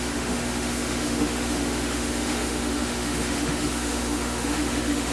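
Steady mechanical hum in a small room, with a few constant tones over a faint even hiss and no distinct events.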